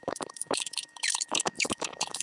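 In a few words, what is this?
wrench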